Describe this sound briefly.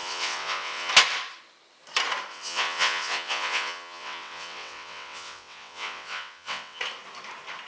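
Plastic wheels of a toy doll stroller rattling and clattering as it is pushed across a hard floor.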